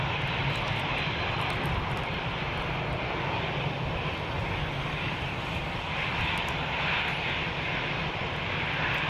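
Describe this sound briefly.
Jet airliner engines running on an airport apron: a steady rumble and hiss.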